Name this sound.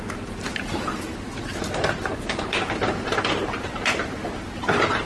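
dog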